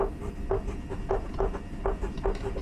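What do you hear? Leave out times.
Chalk writing on a chalkboard.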